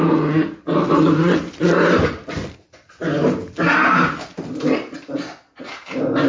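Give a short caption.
Puppy growling in play while tugging at a toy.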